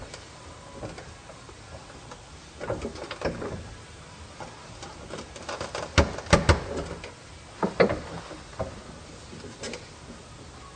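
Scattered clicks and knocks from a 9-inch touchscreen display being adjusted on its ceiling mount and its mounting knob turned, with a cluster of louder knocks about six and a half seconds in.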